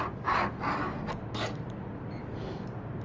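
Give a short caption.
A hand tool scraping and rubbing across sheet material on a work table, in about eight short strokes.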